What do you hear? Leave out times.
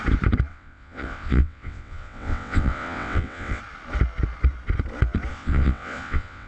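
Bike ride over a rocky dirt trail: constant irregular rattling and knocking as the bike and its mounted camera jolt over stones, with wind on the microphone.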